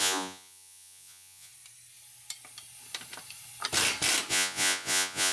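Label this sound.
rubbing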